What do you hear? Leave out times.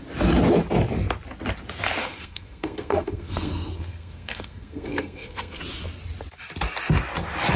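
Parcel packaging being unpacked by hand: fairly quiet, irregular rustling, crinkling and tearing, with scattered clicks and knocks.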